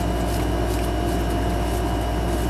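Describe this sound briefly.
Steady machine hum with a few constant whining tones, unchanging throughout.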